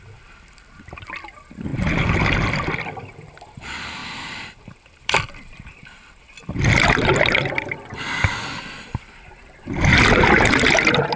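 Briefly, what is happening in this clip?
Scuba diver breathing through a regulator underwater.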